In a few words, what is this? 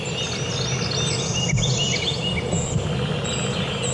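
turkey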